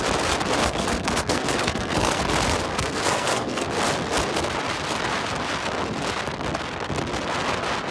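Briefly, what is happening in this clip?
Strong, gusty squall wind from a hurricane's outer band buffeting the phone's microphone, with breaking surf underneath.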